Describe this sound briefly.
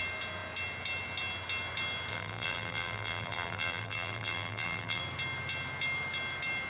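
Railroad grade-crossing warning bell ringing in rapid, even strikes, over the low rumble of a Metra bilevel commuter train rolling through the crossing.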